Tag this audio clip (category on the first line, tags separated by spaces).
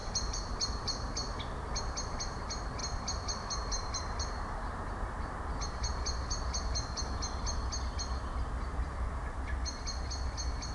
Soundscapes > Nature
soundscape raspberry-pi field-recording alice-holt-forest meadow nature phenological-recording natural-soundscape